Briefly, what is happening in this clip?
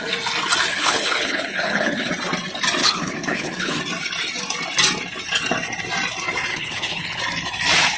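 Water sloshing and splashing as raw crabs are rinsed by hand in an aluminium pot, with crab shells clicking and knocking against the metal pot at irregular moments.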